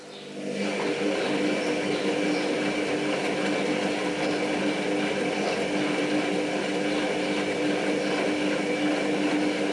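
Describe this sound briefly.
Front-loading washing machine's drum motor running, with a steady hum and the splashing of wet, foaming laundry.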